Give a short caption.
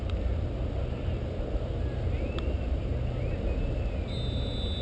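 Steady low rumbling outdoor background noise.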